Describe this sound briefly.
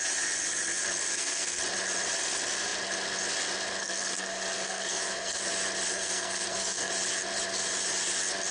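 Wood lathe running while a bowl gouge cuts the inside of a large jacaranda bowl: a continuous scraping hiss of the cut over the steady tone of the spinning lathe.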